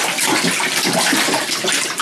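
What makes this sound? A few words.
bath water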